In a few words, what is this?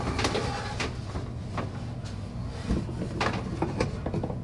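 light fixture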